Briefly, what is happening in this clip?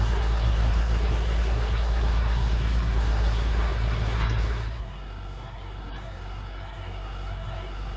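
Kubota compact tractor's diesel engine running steadily while its front loader lifts a load.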